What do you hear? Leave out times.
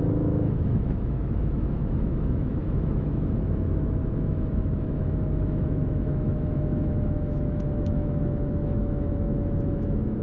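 Aston Martin Vantage's 4.0-litre twin-turbo V8 pulling at steady, moderate revs while driving, over a constant rumble of road and tyre noise. The engine note drifts only slowly up and down, with no hard acceleration.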